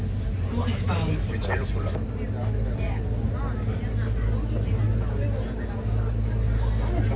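Steady low rumble of a moving vehicle heard from inside the passenger compartment, with people's chatter in the background.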